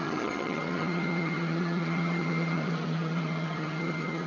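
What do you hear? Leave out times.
Vintage Royal commercial upright vacuum cleaner running on carpet, pushed back and forth. A steady motor hum and whine.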